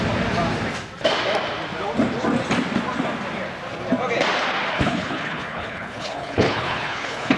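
Wooden model-railroad layout modules being handled and loaded into a trailer's racks: four sharp knocks and thumps spread through, amid people talking. A steady low hum fills the first second.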